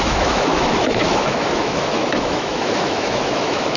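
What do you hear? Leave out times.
Whitewater rapids rushing steadily, with wind buffeting the microphone in gusts.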